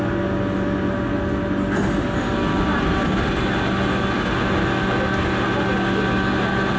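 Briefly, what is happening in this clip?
Steady hum inside a Singapore MRT train car standing almost still on the track, with several steady tones from the car's equipment.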